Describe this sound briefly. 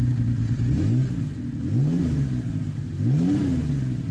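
Kawasaki KZ1300's carburetted 1286 cc liquid-cooled six-cylinder engine idling steadily.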